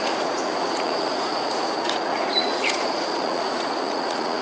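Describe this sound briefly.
Steady, high-pitched drone of calling insects over an even background hum of outdoor ambience, with a few faint short chirps.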